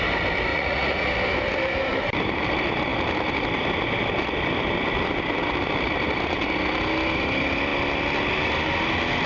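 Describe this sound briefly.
BMW GS adventure motorcycle running at road speed, heard from a camera mounted on the bike, with heavy wind and tyre noise over the engine.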